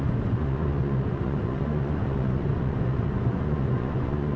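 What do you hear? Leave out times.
Steady drone of a car driving at speed, heard from inside the cabin: engine and tyre noise with a low hum, holding an even level throughout.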